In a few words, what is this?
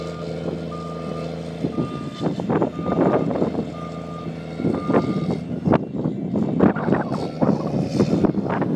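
snow groomer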